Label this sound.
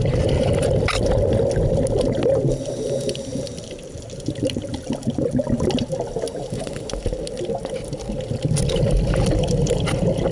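scuba bubbles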